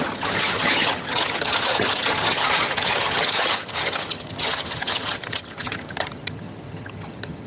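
Crinkling plastic wrap on a bulletproof backpack panel as it is pulled out of a nylon backpack and handled; it stops about six seconds in.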